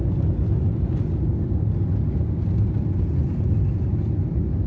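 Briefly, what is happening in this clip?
Steady low rumble inside an airliner cabin, the engine and rolling noise of the plane moving on the ground at the airport.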